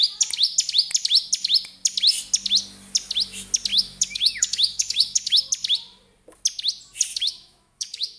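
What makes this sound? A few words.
prinia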